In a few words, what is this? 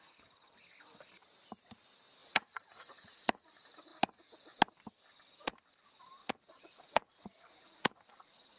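tool strikes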